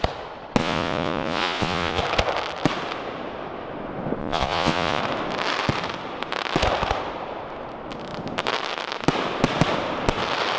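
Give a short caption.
Large fireworks display: shells and batteries bursting in quick succession with many sharp bangs and dense crackling.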